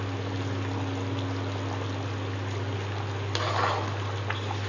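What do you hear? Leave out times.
Mutton curry bubbling at a boil in a wide metal pan while a ladle stirs it.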